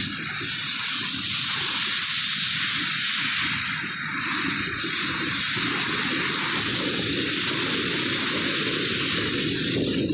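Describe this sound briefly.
Steady rush of wind and sea water heard from the deck of a moving ship, with a low rumble underneath.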